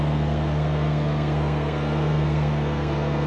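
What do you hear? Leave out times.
Compact farm tractor's engine running steadily, in several spliced stretches whose pitch shifts a little at each join.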